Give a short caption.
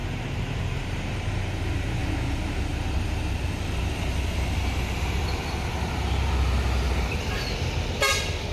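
Heavy truck engines running with a steady low rumble.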